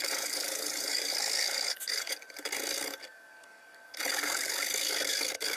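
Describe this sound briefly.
A hand file rasping back and forth across cypress wood in quick, repeated strokes.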